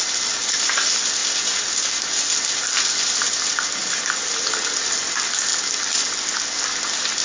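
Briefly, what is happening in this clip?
Bacon rashers, black pudding and a slice of eggy bread sizzling in hot fat in a carbon steel frying pan.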